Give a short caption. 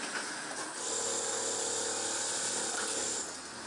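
Industrial sewing machine running in stretches of stitching with a steady motor hum.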